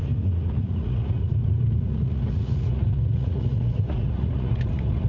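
Mercedes-Benz Actros truck's diesel engine running at low speed as the truck rolls slowly into a parking space, a steady low hum heard from inside the cab.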